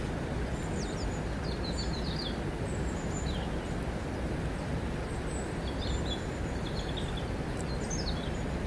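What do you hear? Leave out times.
Steady rush of river water flowing over a stony bed, with short high bird chirps scattered over it.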